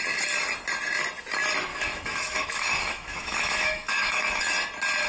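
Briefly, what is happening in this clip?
Pit bull puppy eating from a stainless steel bowl.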